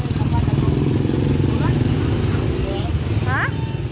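Motorcycle engine of a tricycle idling close by, running steadily with a fast even pulse. Brief voices rise over it about two seconds in and near the end.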